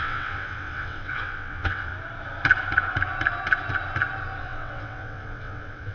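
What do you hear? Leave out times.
Ice hockey rink sound: a steady arena hum under the scrape of skates.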